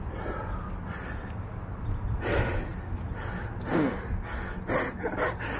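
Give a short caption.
A mountain biker breathing hard.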